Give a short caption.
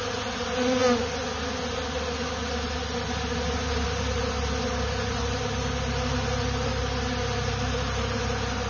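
Many honeybees buzzing steadily as they fly around and feed at an open pollen feeder.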